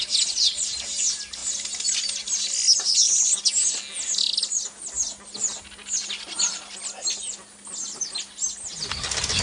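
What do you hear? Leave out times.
Wild birds chirping and calling in a busy chorus of short, quick down-sliding notes over a steady low hum.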